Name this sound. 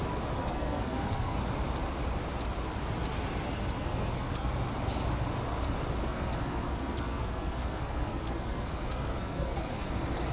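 turn signal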